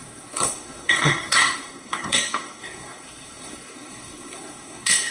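A table knife cutting a brownie in a glass baking dish, the blade clinking and scraping against the glass in a string of short sharp knocks, the loudest about one and a half seconds in, with a last clink near the end.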